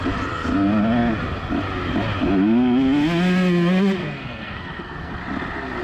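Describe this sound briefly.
KTM two-stroke motocross bike engine under hard acceleration.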